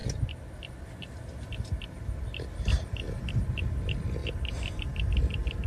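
A small animal calling by the water: short high notes at one pitch, repeated a few times a second and quickening toward the end, over a low rumble.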